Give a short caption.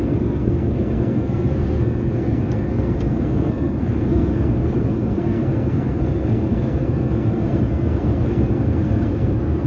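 Steady road and engine noise heard inside a truck's cab while driving at highway speed.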